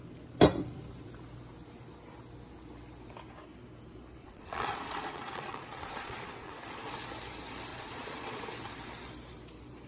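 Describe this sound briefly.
Pot of salted water at a rolling boil.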